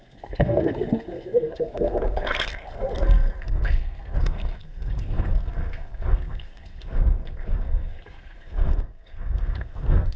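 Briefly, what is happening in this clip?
Muffled water sloshing and gurgling around a submerged action camera as a swimmer moves through the water.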